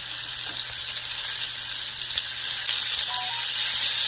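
Rava-coated prawns shallow-frying in hot coconut oil in a nonstick pan: a steady sizzle that grows slightly louder.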